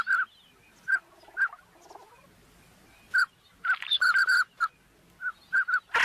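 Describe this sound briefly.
Northern pintail calls.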